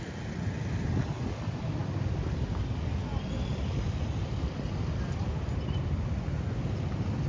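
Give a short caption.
City street traffic noise, a steady low rumble of road vehicles, with voices in the background.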